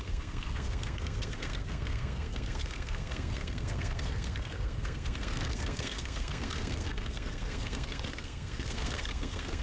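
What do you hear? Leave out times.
Wind buffeting the bike-mounted camera's microphone as a steady low rumble, with the electric mountain bike clattering and knocking over rocks and ruts in quick, irregular hits.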